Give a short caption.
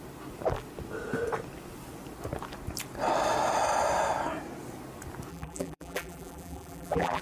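A person gulping down soda in one go.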